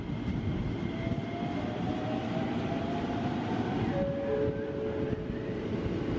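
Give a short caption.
KRL Commuter Line electric commuter train running along the station platform.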